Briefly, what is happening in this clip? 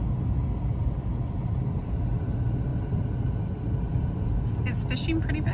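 Car cabin noise: the steady low rumble of the engine and tyres as the car drives along.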